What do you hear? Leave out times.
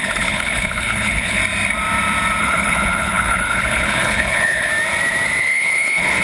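410 sprint car's V8 engine heard on board at racing speed.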